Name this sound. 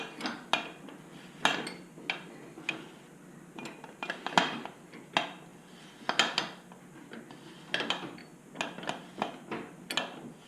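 metal parts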